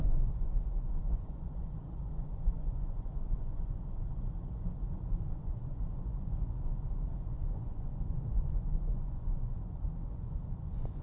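Steady low rumble of a car driving: engine and road noise, with a brief louder surge right at the start.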